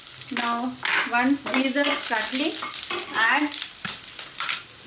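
Cumin seeds, chillies and curry leaves frying in oil in a nonstick pan, stirred with a spatula, with small clicks. Over the frying comes a run of short squeaky tones that bend in pitch, about two a second.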